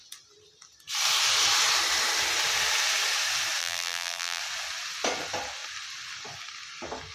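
Water poured into a hot pan of frying mutton and onions sets off a loud, sudden sizzle about half a second in, which slowly dies down over several seconds. Near the end a wooden spatula knocks and scrapes as the pan is stirred.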